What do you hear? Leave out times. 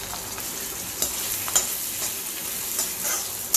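Chopped onions sizzling in hot oil in a metal kadai, with a steady hiss, while a perforated metal spatula stirs them and now and then scrapes and taps against the pan.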